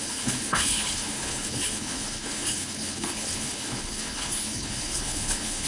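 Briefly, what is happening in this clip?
Pencil scratching on paper in short, irregular strokes, faint.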